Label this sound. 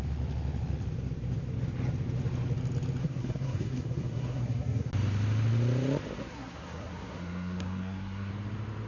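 car engine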